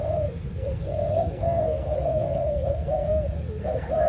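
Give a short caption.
Spotted dove cooing over and over, rolling coos that follow each other with only short breaks: a caged decoy dove calling.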